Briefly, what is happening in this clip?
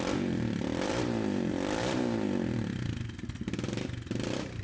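Yamaha TT-R125's single-cylinder four-stroke engine revved repeatedly through its stock exhaust, in quick throttle blips that rise and fall.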